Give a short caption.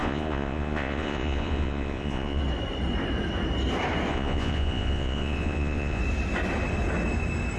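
R160 subway train approaching through the tunnel and entering the station, its rumble growing steadily louder.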